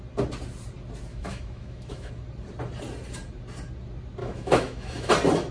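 Scattered knocks and clunks of things being handled off-camera at a workbench, one about half a second in and the two loudest near the end, over a steady low hum.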